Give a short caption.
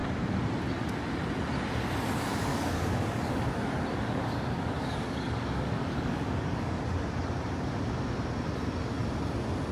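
Steady city street traffic noise from a multi-lane road, with cars passing now and then.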